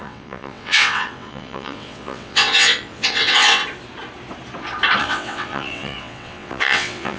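Metal clinks and clanks from a stainless-steel pressure sterilizer as its lid clamps are loosened and the lid is handled. The clinks are sharp and come singly about half a second in, as a quick cluster around the middle, and once more near the end.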